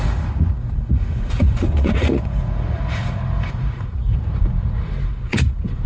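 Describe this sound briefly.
Fingers brushing and scraping over the felt-lined storage compartment and plastic trim of a BMW 530d's centre console.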